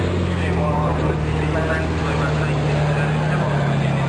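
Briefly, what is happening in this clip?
Racing and classic car engines running at low speed and pulling away.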